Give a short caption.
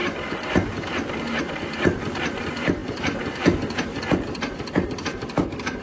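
Deutz F1L514's single-cylinder air-cooled diesel engine running on its first start after years standing, with a regular knocking beat.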